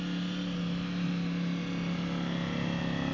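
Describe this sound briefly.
Inside a 4WD's cabin while driving on beach sand: low engine and tyre rumble with scattered light rattles and clicks.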